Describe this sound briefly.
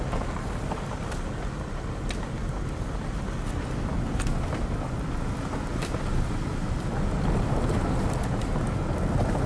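Car driving on a gravel road, heard from inside the cabin: steady low road rumble from the tyres on gravel, with scattered sharp ticks throughout.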